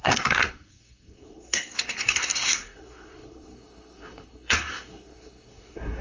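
A thin plastic yogurt tub being handled: its lid is pried off with clicks and two short bursts of crackling plastic, then a single sharp knock as the tub is set down on a hard desk.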